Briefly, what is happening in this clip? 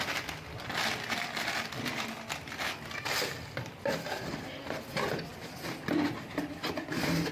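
Plastic wrapping crinkling and a cardboard box rustling, with knocks of hard plastic parts, as an electric air blower and its nozzle and cord are unpacked by hand. The handling noise is irregular.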